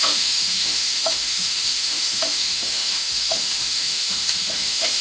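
Green chillies, curry leaves and crushed ginger and garlic sizzling in hot ghee in a non-stick frying pan, stirred with a wooden spatula. The spatula's scrapes across the pan come about once a second over the steady sizzle.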